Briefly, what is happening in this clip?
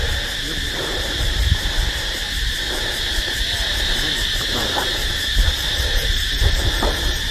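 Evening chorus of insects in tropical vegetation, a steady shrill high-pitched trilling that never stops.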